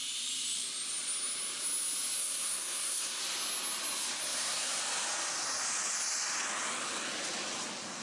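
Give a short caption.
Kerosene turbine engine of a large-scale radio-controlled Hawker Hunter model jet spooling up to full power for takeoff.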